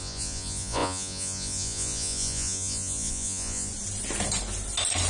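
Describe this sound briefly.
Butter sizzling faintly in a heated nonstick pan on a gas stove, a steady high hiss.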